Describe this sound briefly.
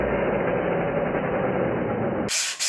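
An angle grinder cuts into the top of an Acer X110P projector's housing, throwing sparks.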